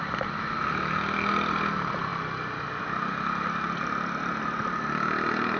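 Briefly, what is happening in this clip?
Steady rushing noise of wind and road while riding a bicycle, picked up by a cheap action camera's built-in microphone.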